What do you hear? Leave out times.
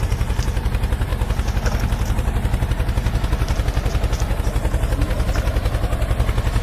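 Tractor engine running with a fast, even chugging beat.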